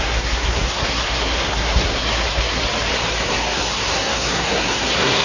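A waterfall rushing steadily, with an uneven low rumble underneath.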